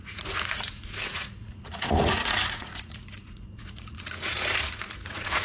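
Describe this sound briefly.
Fresh spinach leaves rustling and crinkling in nitrile-gloved hands as they are gathered from a steel bowl and bunched on a bamboo cutting board, in irregular handfuls.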